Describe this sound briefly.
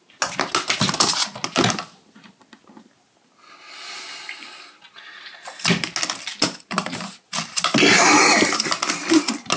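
Cardboard toilet-paper tube being batted by a cat's paw, knocking and scraping on a wood floor in bursts of rapid clatter.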